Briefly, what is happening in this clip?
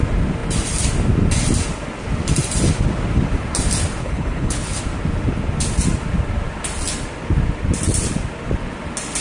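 Stick (arc) welding.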